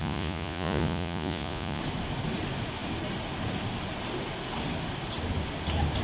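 Outdoor ambience at a shallow waterfall: a steady wash of noise with a thin, high, steady insect drone and a few faint, short bird chirps.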